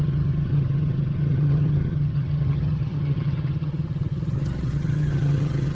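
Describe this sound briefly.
Motorcycle engine running at steady low revs with an even pulsing beat, heard from the rider's seat while riding a rough gravel track.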